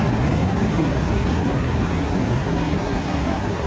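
Steady rain with wind buffeting the microphone, a constant low, unsteady rush under an even hiss.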